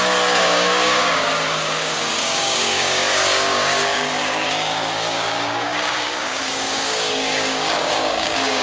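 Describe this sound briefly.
Drag-racing cars launching at full throttle, one run after another: the engine's pitch climbs hard, drops at each gear change and climbs again.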